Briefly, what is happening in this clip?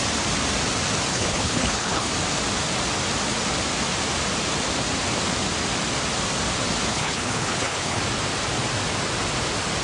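The Lesina mountain torrent's water rushing steadily, an even hiss without a break.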